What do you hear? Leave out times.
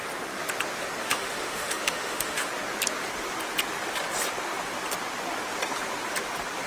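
Eating sounds.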